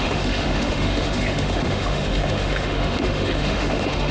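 Water pouring and splashing steadily into a cooler livewell tank from the outlet of the running Attwood Tsunami 500 GPH aerator pump, which keeps the flow continuous to oxygenate live bait.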